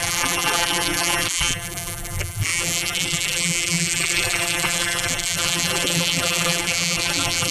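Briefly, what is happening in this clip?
Graham Farish N gauge Class 3F Jinty model locomotive running along the track with a rake of wagons: the faint, steady whirring hiss of its small electric motor and wheels on the rails, over a steady low hum. A handful of sharp clicks, the loudest sounds, break in at intervals.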